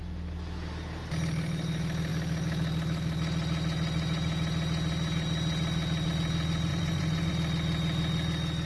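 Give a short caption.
6.7-litre Cummins turbo-diesel idling with the exhaust brake switched on, a faint thin high squeal over the steady engine note. The squeal is the fault being chased, one that shows up when the exhaust brake is activated.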